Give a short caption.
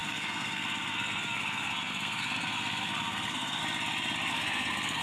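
Quick TL800 hand tractor's Yanmar TF single-cylinder diesel engine running steadily under load as it drags its iron cage wheels through paddy mud.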